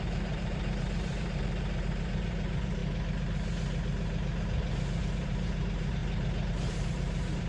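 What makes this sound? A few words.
engine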